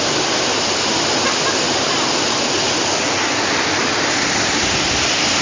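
Waterfall running steadily with a strong flow: a dense, unbroken rush of falling water.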